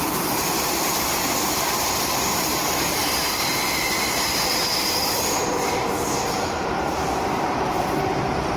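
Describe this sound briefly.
MTR M-Train electric multiple unit running, heard from inside the carriage: a continuous rumble of wheels on rail.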